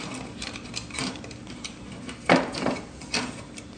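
Small clicks and rattles of an extension cord and cable clamp being handled against a steel electrical box, with a sharper metallic knock about two and a half seconds in and a couple of lighter knocks after it.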